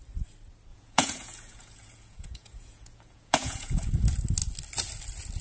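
Firewood being chopped: two sharp blows a little over two seconds apart, the second followed by about a second of splintering and crackling as the wood breaks apart.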